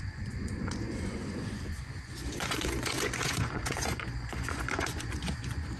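Plastic rice pouch crinkling as it is handled and opened: a dense run of crackles about two seconds in, then scattered crinkles.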